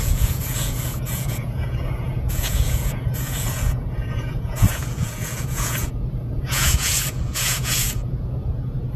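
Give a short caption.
Plastic trowel scraping and smoothing acrylic super fine stucco finish over a foam board.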